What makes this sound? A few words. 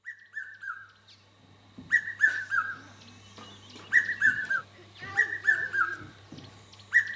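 cuckoo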